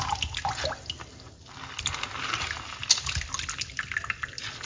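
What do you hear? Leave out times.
Pomegranate juice squeezed by hand from a cut half, streaming and dripping into a glass bowl of juice, with many small irregular splashes and drips.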